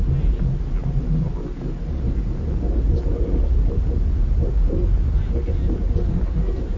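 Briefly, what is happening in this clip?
A steady, loud low rumble with muffled, unintelligible voice-like sounds over it.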